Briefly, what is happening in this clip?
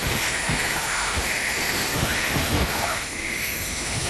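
Compressed-air blow gun hissing steadily as it blows freshly moulded silicone ice-cube trays off a hot compression mould. The hiss drops briefly a few times as the air is let off and turned back on.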